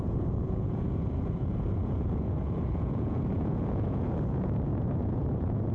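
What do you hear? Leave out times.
A turbocharged 3800 V6 in a Pontiac Fiero driving, under heavy wind and road noise on a microphone on the rear decklid.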